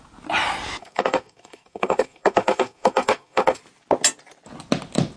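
Plastic sleeve of a drywall toggle anchor being pushed along its plastic strap until it is tight against the wall, giving a run of sharp, quick clicks in short bunches after a brief rustle.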